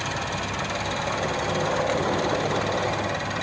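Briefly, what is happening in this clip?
Wood lathe running steadily, the spinning wooden spindle's end rubbing hard against a wooden post with a continuous grinding friction noise over the drive's low hum; the friction is hard enough to make the wood smoke.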